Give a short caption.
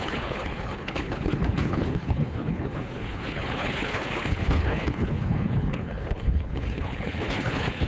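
Fireworks display: aerial shells bursting one after another, with dense bangs and pops overlapping on a deep rumble.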